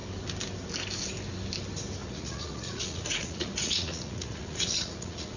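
Close-up mouth sounds of someone eating snow crab leg meat: chewing, with short wet smacks and clicks scattered through, over a steady low hum.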